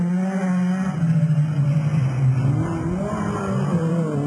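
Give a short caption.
Rally car engines revving hard on a dirt track, the engine note rising and falling again and again with each gear change and lift of the throttle.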